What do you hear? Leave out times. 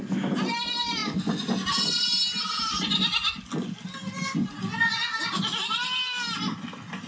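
A person's high-pitched, wavering vocal squeals, repeated again and again through the whole stretch, with lower vocal sound beneath.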